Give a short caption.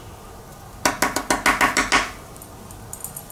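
Acrylic keychain blank tapped to knock off the excess loose glitter.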